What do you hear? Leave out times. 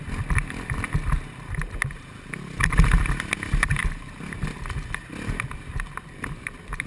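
Enduro dirt bike engine running on a rough trail, the throttle opening and closing in short, uneven surges, with the bike's bumps and rattles and a few sharp knocks.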